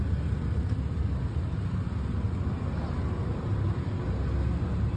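Steady street ambience: a continuous low traffic rumble with a hiss over it.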